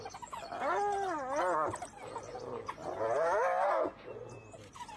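A hyena crying out twice while mobbed by African wild dogs, each cry loud, about a second long and wavering up and down in pitch.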